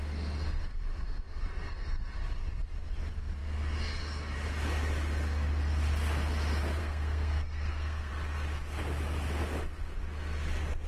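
Water splashing for a few seconds about halfway through as a backhoe dredger's bucket plunges into the sea, with a shorter splash near the end, over a steady low rumble.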